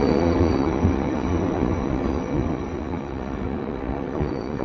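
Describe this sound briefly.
Electric multiple-unit passenger train running on the rails, with thin high-pitched wheel squeals over the rumble, fading steadily as it moves away.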